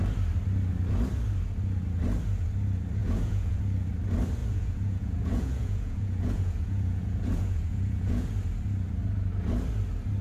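BMW R 1250 GS boxer-twin engine revved in quick throttle blips about once a second while standing, the revs picking up with no lag, showing throttle response with a Rapid Bike Smart auto-tune module fitted.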